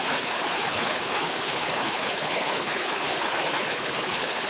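Waterfall pouring over a rock ledge into a pool, a steady, even rush of falling water.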